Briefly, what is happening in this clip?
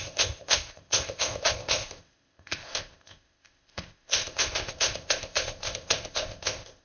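1957 Smith Corona Sterling manual typewriter being typed on.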